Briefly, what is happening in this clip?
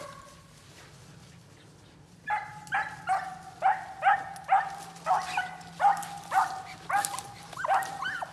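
Beagles baying while running a rabbit's track.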